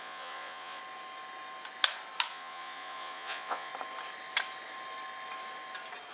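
Small DC gear motor driving a pizza-oven turntable, running with a steady whine that cuts off about six seconds in. Two sharp clicks come about two seconds in, with a few fainter ones later.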